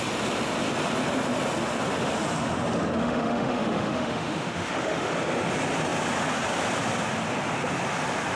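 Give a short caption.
Cars driving through a rain-flooded street, their tyres splashing and hissing through standing water over steady rain and rushing water. It swells louder several times as vehicles pass.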